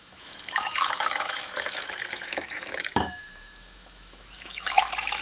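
A drink poured from a pitcher into a glass tumbler, a splashing stream, then a short knock about three seconds in, and after a brief pause a second pour into another glass.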